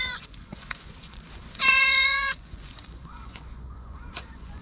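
Brown tabby-and-white cat meowing: a short meow falling in pitch at the start, then a longer, louder meow held at a steady pitch about two seconds in.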